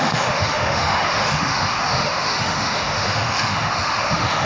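A bird calling in the background: a short, high chirp falling in pitch, repeated steadily about three times a second, over a low steady background hum.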